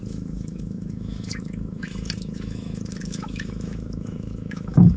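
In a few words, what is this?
boat thump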